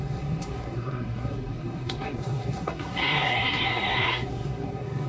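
Cup-noodle eating sounds, with soft clicks of slurping and chewing over a steady low hum. About three seconds in comes a high, slightly wavering, bleat-like sound lasting about a second, the loudest thing heard.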